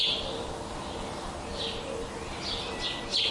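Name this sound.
pencil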